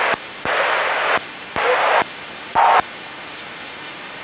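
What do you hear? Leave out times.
Spectator crowd noise heard only in six short bursts, each cutting in and out with a sharp click, over a steady hiss. The last burst is the loudest.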